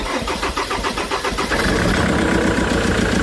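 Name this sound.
diesel engine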